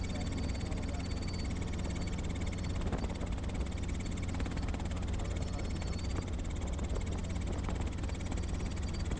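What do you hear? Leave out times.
Robinson R22 helicopter cabin noise in cruise flight: the four-cylinder Lycoming piston engine and two-bladed main rotor running steadily with a loud, deep beat.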